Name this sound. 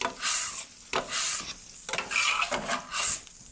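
griddle scrubbing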